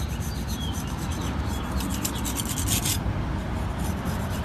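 A flat hand tool scraping excess patching mortar off a fresh cast stone repair. It makes a run of rough strokes, busiest about halfway through.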